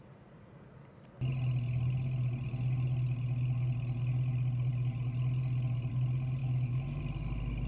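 A car engine running steadily, a loud and even hum that starts abruptly about a second in. Its note deepens about six and a half seconds in.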